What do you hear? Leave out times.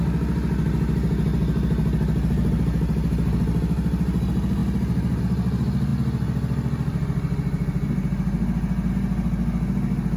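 A 2020 Honda CB500X's parallel-twin engine idling steadily through an aftermarket Termignoni carbon slip-on muffler.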